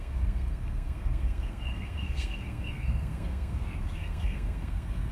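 Steady low rumble of wind on the microphone, with a small bird chirping a few times between about one and a half and four seconds in.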